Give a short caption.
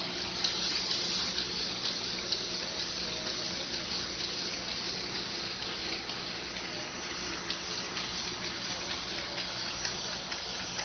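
Bobst Mistral 110 folder-gluer running at speed: a steady machine hum with rapid ticking.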